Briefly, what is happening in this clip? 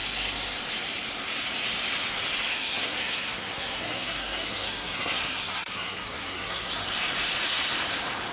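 Airbus EC135 air-rescue helicopter's twin turbine engines and rotor running up on the helipad.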